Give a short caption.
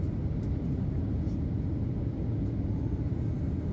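Steady low drone of an airliner heard from inside the passenger cabin: engine and airflow noise that runs on evenly without change.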